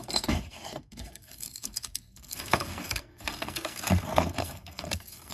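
Loose costume jewelry being handled: beads and metal chains clicking and rattling against one another, a rapid, uneven string of small clicks and rustles.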